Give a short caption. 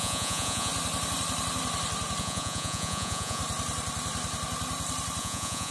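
Walk-behind two-wheel hand tractor with a slasher mower deck, its engine running steadily with a fast, even chugging as it mows through undergrowth.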